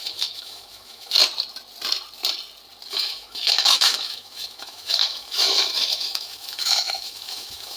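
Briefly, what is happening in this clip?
Plastic packaging wrap crinkling and tearing as it is cut with scissors and pulled open by hand.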